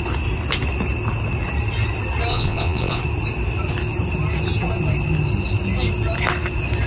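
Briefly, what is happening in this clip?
Crickets chirring in a steady, faint chorus.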